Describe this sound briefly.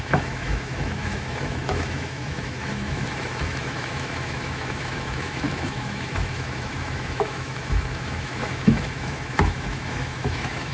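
Kimchi fried rice sizzling in a nonstick frying pan on a gas burner while a wooden spatula stirs it, knocking and scraping against the pan now and then.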